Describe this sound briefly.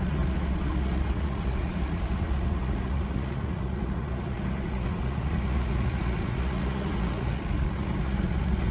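Scania OmniCity double-decker bus driving, heard from inside the passenger saloon: a steady diesel engine drone and road noise, with the engine note shifting a few times and occasional light rattles from the body.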